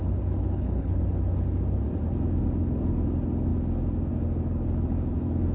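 Car driving on a highway: steady low road rumble and engine drone. About one and a half seconds in, a steadier engine hum joins.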